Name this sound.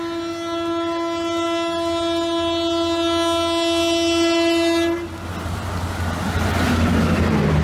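train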